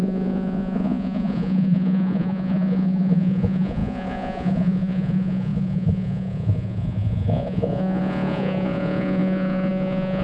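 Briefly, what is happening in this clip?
Motorcycle engine running under way at a steady pitch, with wind and road noise.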